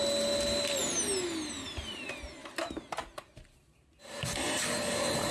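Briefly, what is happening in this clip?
Hoover vacuum cleaner motor switched off and winding down.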